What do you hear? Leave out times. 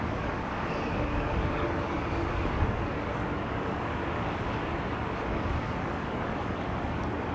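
Jet airliner engines running, a steady rushing noise that holds level throughout.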